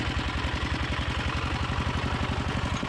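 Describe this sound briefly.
Yanmar two-wheel hand tractor's single-cylinder diesel engine running steadily under load as it pulls a harrow through a flooded rice paddy.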